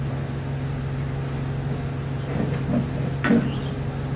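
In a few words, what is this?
knock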